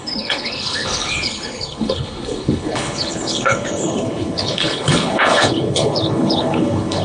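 Birds chirping faintly, with a few light clinks and knocks of a serving utensil in a cauldron as stewed meat is dished out.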